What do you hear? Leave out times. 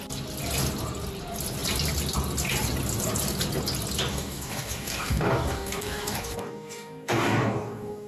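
Water from a shower hose running into a stainless-steel sink and over a wet dog's coat during a rinse.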